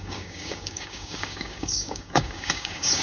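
Leather seat cover being worked over the foam cushion and into the seat frame of a VW Passat B8 seat, with handling and rustling. One sharp, loud snap about two seconds in, and another at the very end, as the cover's edge is pressed home in the frame.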